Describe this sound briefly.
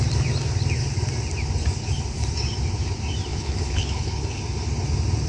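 Steady low rumble of a diesel locomotive engine idling, with small birds chirping faintly over it.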